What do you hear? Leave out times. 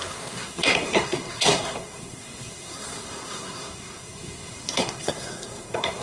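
Socket ratchet clicking as the 15 mm brake caliper carrier bolts are tightened.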